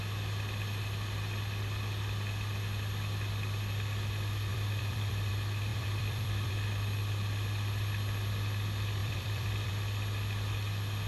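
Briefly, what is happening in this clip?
Twin Garrett TPE331 turboprop engines and propellers of a CASA NC-212-200 Aviocar in flight, heard inside the cockpit.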